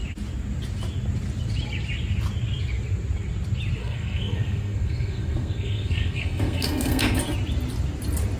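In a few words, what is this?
tap water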